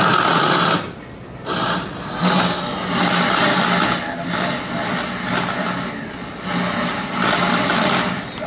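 Analog TV speaker hissing with static on a weak UHF channel, with a low hum underneath. The hiss is loud for the first second, drops suddenly, then keeps swelling and fading as the signal comes in and out.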